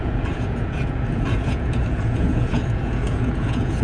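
A utensil stirring a thick coconut milk pudding mixture in an aluminium saucepan, with irregular light scrapes and ticks against the pan, over a steady low hum. The mixture has cooked down to setting point.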